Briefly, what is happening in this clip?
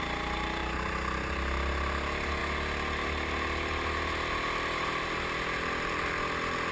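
Go-kart engine heard onboard under throttle, over a steady rush of wind noise.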